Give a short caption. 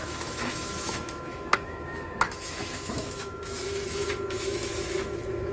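Hands handling wires and terminals in a metal switch box.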